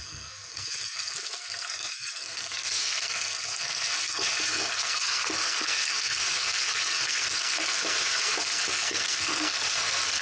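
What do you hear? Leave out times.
Onion, green chillies and ginger-garlic paste sizzling in hot oil in a kadai while being stirred with a spoon.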